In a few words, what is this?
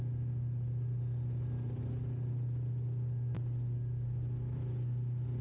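motor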